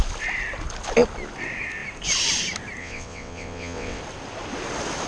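Water splashing in shallow surf, with a loud hissing splash about two seconds in and a quick run of short, high ticks after it.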